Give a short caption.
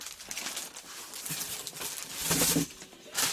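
Rustling and crinkling of a clear plastic bag around a jersey as it is handled and set aside, in several short bursts.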